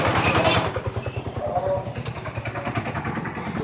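Motorcycle engine running close by, its exhaust pulsing fast and evenly, loudest in the first second, with voices over it.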